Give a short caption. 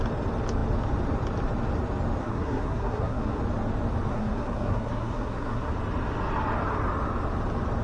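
SOR CN10.5 bus driving, its engine running steadily under road and tyre noise.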